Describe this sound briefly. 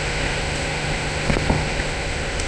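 Batter-coated potato vadas deep-frying in mustard oil in an iron kadai: a steady sizzle with scattered pops.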